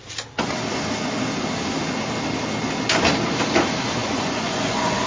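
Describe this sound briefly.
HP LaserJet Pro MFP M125a laser printer printing a demo page.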